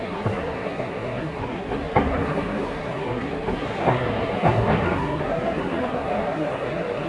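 Kicks and punches landing in a K-1 kickboxing bout: a few sharp smacks, the loudest about two and four and a half seconds in, over a steady murmur of the crowd and hall.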